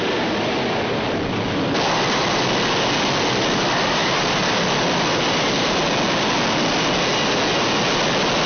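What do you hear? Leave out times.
F-35B's F135 jet engine running at hover power for a vertical landing, a loud, dense rush of jet noise.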